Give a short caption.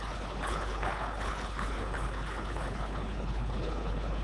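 Table tennis rallies: the ball clicking off the paddles and the table in quick back-and-forth runs, over a steady low hum.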